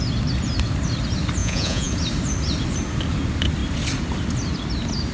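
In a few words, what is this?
bird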